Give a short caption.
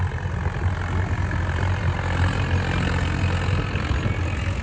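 Swaraj 855 FE tractor's diesel engine running steadily while pulling a disc harrow through dry soil.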